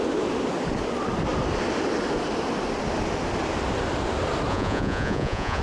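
South Platte River rapids rushing over boulders, a steady loud hiss of whitewater, with wind buffeting the microphone in gusty low rumbles.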